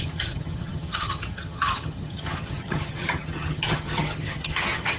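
A person crunching and chewing a chip in their mouth, with a string of short, irregular crunches.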